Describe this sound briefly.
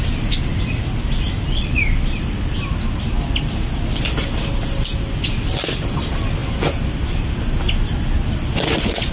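A steady high insect drone, with a few short, sharp flutters and thumps scattered through it from two red junglefowl roosters scuffling and flapping their wings.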